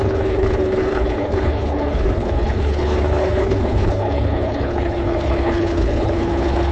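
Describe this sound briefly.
Kaabo Wolf Warrior GT Pro electric scooter riding along a road: a motor whine that slides slowly in pitch as the speed changes, over a steady low rumble.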